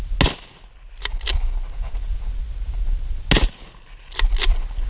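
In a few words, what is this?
shotgun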